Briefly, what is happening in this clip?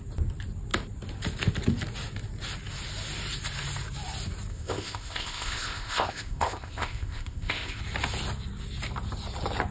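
Hands working with craft materials: irregular scraping, rustling and small ticks and taps, over a low steady hum.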